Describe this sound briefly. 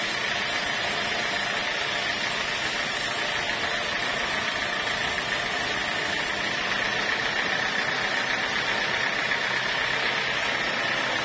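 Band sawmill running under load, its blade cutting lengthwise through a teak beam. The sound is steady and unbroken, with a high tone held over an even hiss.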